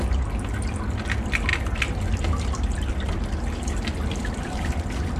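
Small plastic clicks and crinkles as a plastic battery pack case and its batteries are handled and opened, over a steady low rumble.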